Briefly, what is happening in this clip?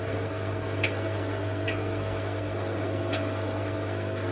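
Miele Softtronic W 435 front-loading washing machine on a Delicates wash, its drum motor humming steadily as the drum turns the sudsy load, with a few faint ticks.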